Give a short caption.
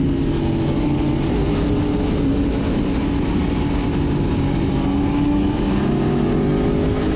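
Aprilia Tuono V4 1100 Factory's V4 engine under way at speed, its pitch climbing with the throttle and dropping back several times, over a steady rush of wind.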